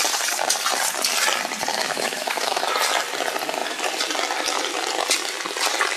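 Heavy rain pouring down, a steady dense hiss of countless drops hitting close by.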